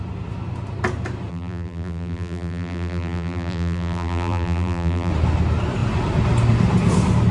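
Low engine rumble of a motor vehicle, swelling to its loudest about two-thirds of the way through and then easing off, as one passing by would. A single sharp click comes about a second in.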